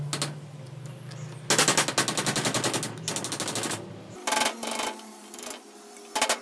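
Flat screwdriver blade scraping and levering under a metal nameplate on an electric motor's housing, a fast rattling chatter of metal on metal in two spells.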